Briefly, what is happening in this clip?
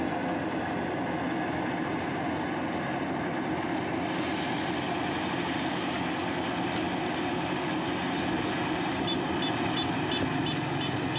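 Kubota combine harvester running at work cutting and threshing rice: a steady diesel engine and machinery drone.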